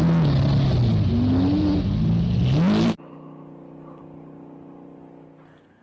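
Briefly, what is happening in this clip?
Lamborghini supercar engine running loud and revving.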